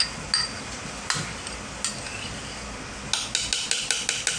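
Metal spoon clinking against bowls while yogurt is scraped out: a few scattered clinks, then from about three seconds in a quick run of sharp taps, about five a second, as the spoon is knocked against a bowl to shake off the yogurt.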